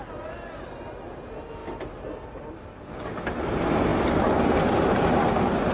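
An IBC tank on its pallet being dragged across a truck's metal load floor by a strap hooked to a pallet truck's forks. It makes a scraping rumble that starts about three seconds in, grows loud and then eases slightly.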